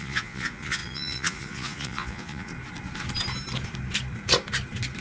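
Scattered light clicks and taps of small objects being handled, over a low steady hum.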